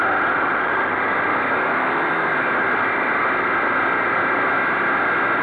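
Honda CBX 250 Twister's single-cylinder engine running steadily at low revs while the motorcycle rides slowly, under a steady rush of wind and road noise on the microphone.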